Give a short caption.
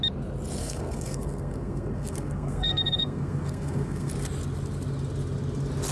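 Garrett pinpointer beeping in short bursts as its tip is worked through the loose soil of a dig hole. The beep is a high tone that sounds steady or pulses quickly, signalling metal near the tip. Between alerts there are soft scrapes of the probe in the dirt.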